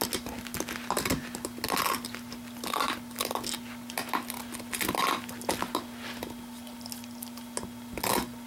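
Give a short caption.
A Blue Heeler (Australian cattle dog) gnawing on a big bone: irregular sharp crunches and scrapes of teeth on bone, coming in clusters with short pauses between. A steady low hum runs underneath.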